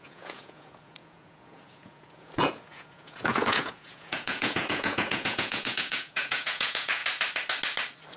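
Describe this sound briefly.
Hand work on the metal parts of an electric motor.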